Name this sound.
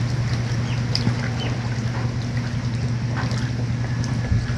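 rooster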